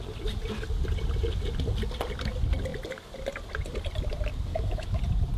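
Water poured in a steady stream from a plastic jug into a glass mason jar, splashing and trickling, with a faint tone that rises slightly as the jar fills.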